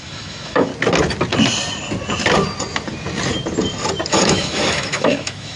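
Irregular knocks, clicks and scrapes of hand work on a car's radiator hoses in the engine bay: about half a dozen sharp clunks, the loudest just under half a second in, with quieter rattling between.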